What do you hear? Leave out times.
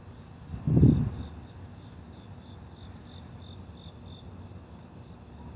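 Crickets chirping steadily in a night chorus.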